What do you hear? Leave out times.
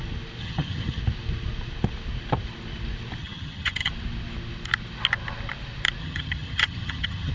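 A horse's hooves stepping onto, across and off a low wooden platform.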